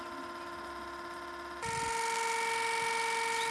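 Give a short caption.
Homemade pulse motor whining, its drive coil wound on a transformer-lamination core.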